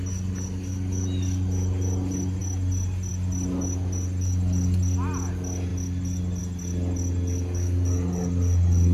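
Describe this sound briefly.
Steady low engine drone, taken for an aircraft passing overhead out of sight.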